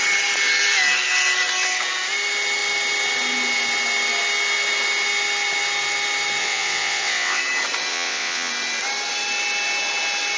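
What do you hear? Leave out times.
Electric pressure washer running, a steady motor whine that steps up and down in pitch now and then, over the hiss of its water spray.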